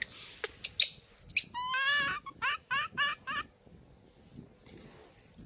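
Baby macaque crying: one long, wavering, high-pitched cry, then four short rising cries in quick succession, near the middle. A few sharp clicks come just before the cries.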